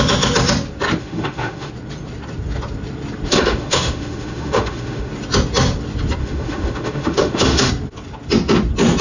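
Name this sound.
cut-off wheel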